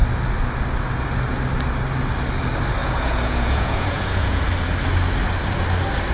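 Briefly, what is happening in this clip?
Traffic on a rain-soaked city street: a steady low rumble under a hiss of wet road noise.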